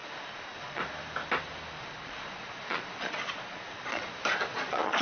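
Wooden magic props handled on a tabletop: a few separate sharp knocks and clicks, then near the end a quick clatter of wood and metal with a faint metallic ring, as a metal rod and panel are fitted to the wooden frame.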